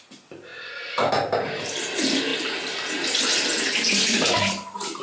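Tap running into a bathroom sink, water splashing, starting about a second in and easing off near the end.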